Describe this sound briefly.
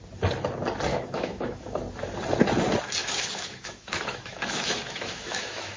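Clear plastic zip-lock bag rustling and crinkling in short, irregular spurts as it is pulled open by hand and a wig is drawn out of it.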